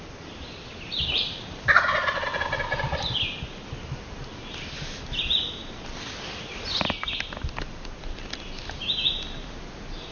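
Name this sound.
wild turkey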